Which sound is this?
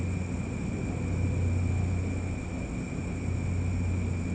Soundscapes > Nature
250729 2926 PH Breezy night in a calm Filipino suburban area
Breezy night atmosphere in a calm Filipino suburban areas. (take 1) I made this recording at about 1:25AM, from the terrace of a house located at Santa Monica Heights, which is a costal residential area near Calapan city (oriental Mindoro, Philippines). One can hear the atmosphere of this place during a warm breezy night, with light wind in the leaves and plants, crickets and other insects chirping, and in the distance, some machineries, cows mowing, dog barking, and more. Recorded in July 2025 with an Olympus LS-P4 and a Rode Stereo videomic X (SVMX). Fade in/out applied in Audacity.